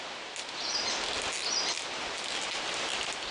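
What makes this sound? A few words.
birds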